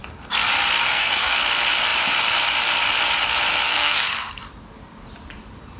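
Cordless electric ratchet running steadily for about four seconds, then trailing off, backing out a fastener to remove the old dipstick tube from a Toyota V6 engine.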